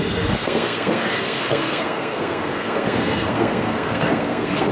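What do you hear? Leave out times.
Bogies of a KRL commuter electric train rolling over a railway switch: a steady rumble of steel wheels on rail, with scattered sharp clanks as the wheels cross the points and joints and a few brief wheel squeals.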